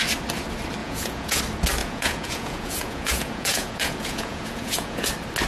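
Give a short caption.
A tarot deck shuffled by hand, packets of cards lifted and dropped overhand.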